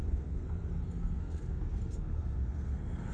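Steady low rumble of a car driving slowly on a paved road, heard from inside the cabin: engine and tyre noise with no sudden events.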